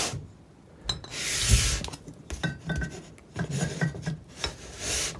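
A crankshaft and flywheel handled on a cardboard-covered bench: a rasping scrape of heavy metal sliding over cardboard about a second in and again near the end, with light metallic clicks and knocks between.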